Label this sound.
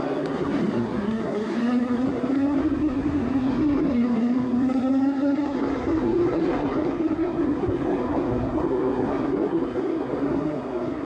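engine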